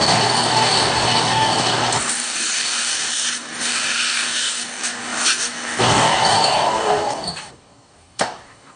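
Benchtop belt sander running while a steel radio mounting bracket is ground down against the belt. It stops about seven and a half seconds in, followed by a sharp click and small metal parts clinking.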